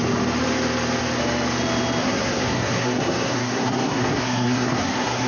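A 40 hp outboard motor running steadily at cruising speed, a constant low drone, with water and wind rushing past the fast-moving boat.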